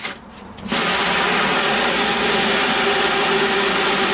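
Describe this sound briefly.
Garden hose running water into a plastic tub: a short burst, a brief break.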